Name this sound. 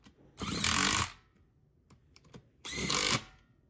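impact wrench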